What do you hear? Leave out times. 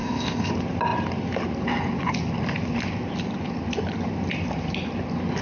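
Metal spoon and fork clinking and scraping against a plate as food is scooped up, in scattered clicks.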